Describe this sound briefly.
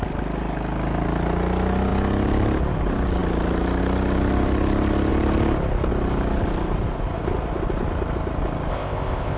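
Royal Enfield Bullet 500's single-cylinder engine and exhaust under way.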